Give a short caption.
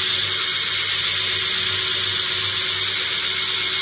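Belt grinder running, its abrasive belt hissing steadily as a steel knife blade held in a grinding jig is ground against it, taking the bevel near the spine to a finish.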